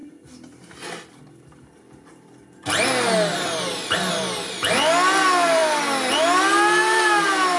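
Sturm P1015 1.5 kW electric planer switched on about two and a half seconds in and run unloaded in short bursts: its motor and cutter drum whine up to speed, coast down and are switched on again three more times, the pitch rising with each start and falling as it slows.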